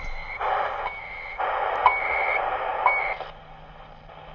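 XHDATA D-220 pocket shortwave radio being tuned in steps. Its speaker puts out a burst of static about once a second, each with a click and a short steady whistle, and goes quiet for the last second or so.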